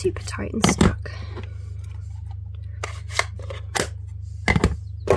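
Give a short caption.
Irregular sharp clicks and knocks of hard craft supplies being handled and set down on a desk while they are put away, over a steady low hum.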